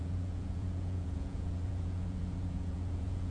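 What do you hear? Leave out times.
Passenger ferry's engines running steadily at cruising speed, a deep even drone heard from the open rear deck, over a steady rushing of the wake and wind.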